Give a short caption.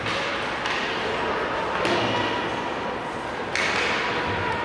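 Game sounds echoing in a large indoor arena: scattered sharp thuds and knocks of play, about half a dozen, over a constant background of voices.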